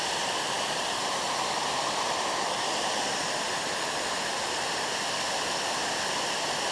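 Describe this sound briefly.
Water pouring over a dam spillway and rushing through the shallow riffles below it: a steady, unbroken rush.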